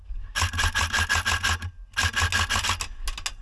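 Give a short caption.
AK-style airsoft rifle firing two full-auto bursts.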